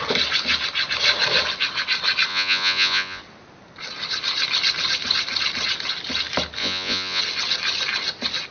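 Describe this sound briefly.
A plastic stick rapidly stirring and scraping glue-and-glitter slime in a bowl, in three spells of fast strokes with brief pauses. The slime is being mixed as the detergent activator makes it set.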